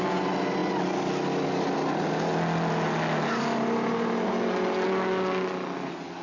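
Engines of racing semi trucks running hard together, several engine notes overlapping and shifting in pitch as the trucks race past. The sound is loud, then drops away about six seconds in.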